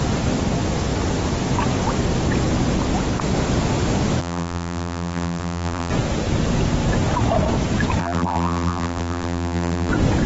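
Small tilapia splashing and gurgling at the water surface as it is played on a fishing line, in a cluster of splashes about seven and a half to nine seconds in. A single sharp click comes about three and a half seconds in, over a steady low rumble.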